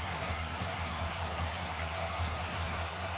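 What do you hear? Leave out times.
Five John Deere 55-series tractors' six-cylinder diesel engines running together under load while pulling ploughs. Their slightly different exhaust notes blend into one steady, deep drone.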